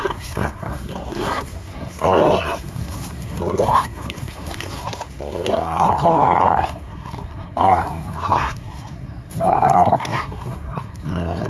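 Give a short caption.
Two XL bully dogs growling in short repeated bouts as they play tug-of-war over a rope toy.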